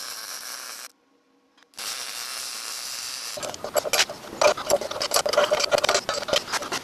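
Wire-feed welding: a steady crackling hiss, broken by a short gap. About halfway through it gives way to a quick run of sharp metal clicks and knocks as a steel tool rest is slid into a bench grinder's base and set.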